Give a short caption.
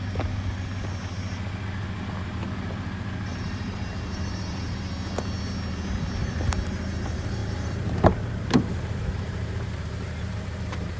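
Toyota Hiace's 2RZ four-cylinder petrol engine idling steadily.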